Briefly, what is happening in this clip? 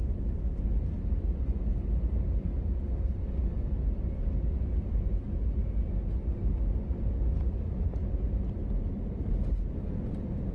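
Airbus A321 airliner's jet engines and rolling wheels heard from inside the cabin during the takeoff roll.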